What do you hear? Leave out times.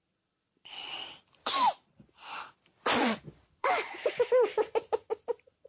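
A woman's forced sneezes.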